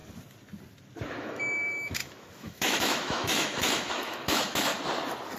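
A competition shot timer gives its start beep, and about a second later a pistol fires a fast string of shots, mostly in quick pairs (double-taps on the targets).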